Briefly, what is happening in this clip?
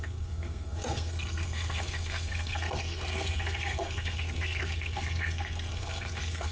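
Metal fork clinking now and then against a stainless steel bowl as fried chicken pieces are moved about, over a steady low hum.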